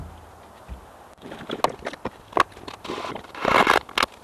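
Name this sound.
cordless drill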